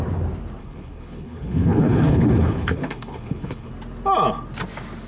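Truck tyres splashing through soft mud, a low rush about two seconds in, followed by clumps of mud clicking and pattering against the truck and its open window. A short grunt comes near the end.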